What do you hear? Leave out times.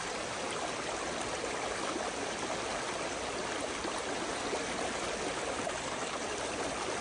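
Small mountain brook babbling steadily, with a few brief louder splashes now and then.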